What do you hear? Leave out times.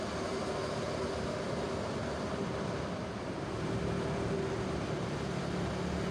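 Steady engine and road noise of moving traffic close beside a tour coach.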